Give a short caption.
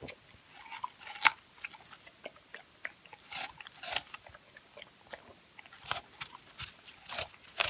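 A seven-month-old Hamiltonstövare puppy biting and chewing a whole apple.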